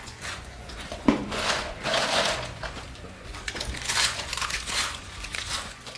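Doritos tortilla chips crunching as handfuls are pressed into the mouth and chewed fast, in quick irregular bursts of crackling crunches.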